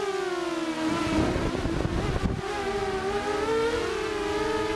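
ZMR250 quadcopter's brushless motors and propellers whining, several close tones rising and falling in pitch together as the throttle changes. A rush of noise sits under them for about a second and a half, starting about a second in.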